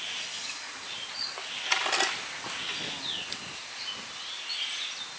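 Scattered bird chirps, with a brief noisy handling sound about two seconds in.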